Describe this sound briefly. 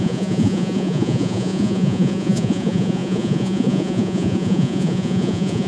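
Steady rush of jet airliner engine and airflow noise heard from inside the passenger cabin, low and even, during the approach to landing.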